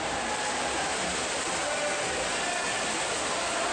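Spectators cheering and shouting in an echoing indoor pool hall, over the splashing of swimmers racing butterfly; a steady, dense din with no pauses.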